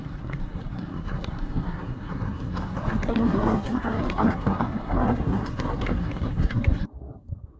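2019 Marin Mount Vision 8 full-suspension mountain bike ridden down a rocky, cobbly trail: wind buffeting the camera microphone over tyres crunching on loose stones and frequent rattles and knocks from the bike, louder from about three seconds in. It cuts off suddenly near the end, leaving only faint sound.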